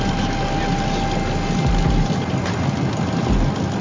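ОВС-25 grain cleaning machine running with its auger turning: a steady mechanical din with a thin steady whine, and two low thuds in the second half. The freshly re-bearinged auger and its pulley are running evenly.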